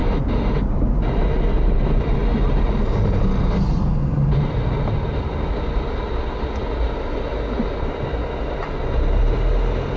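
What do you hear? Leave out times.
Steady low rumble of a car's engine and tyres, heard from inside the cabin as the car slows into queued traffic.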